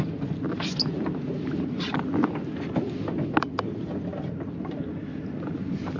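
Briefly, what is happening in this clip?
Knocks, clatter and rubbing of gear being handled on a boat's deck, dense for the first two-thirds and sparser after, over a steady low hum.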